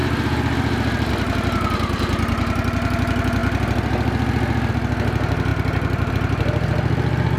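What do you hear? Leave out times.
Wood-Mizer LX150 sawmill's engine running steadily.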